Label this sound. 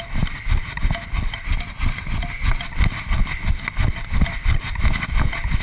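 footsteps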